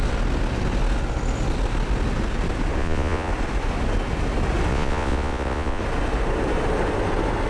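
Motorcycle riding at speed through a bend: steady wind rushing over the microphone, with the engine running underneath.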